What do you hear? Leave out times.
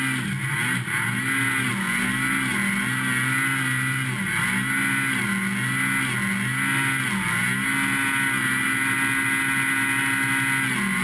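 Snow machine engine running hard and revving continuously.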